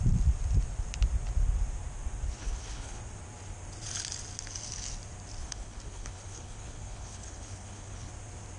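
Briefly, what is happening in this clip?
Dry leaf litter and twigs rustling and snapping in scattered bursts as someone crouched on the forest floor works with his hands.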